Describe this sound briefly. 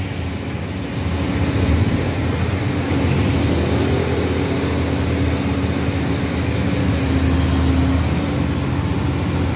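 Engine running steadily, a low drone with a steady hum.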